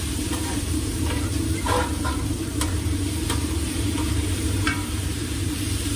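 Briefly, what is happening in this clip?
Sliced sausage sizzling on a flat-top steel griddle as it is tossed and stirred by a gloved hand, with a few light clicks and scrapes against the metal, over a steady low hum.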